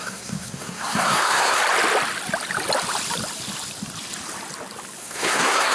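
Moving water washing in two swells about four seconds apart, with a fine crackle through it.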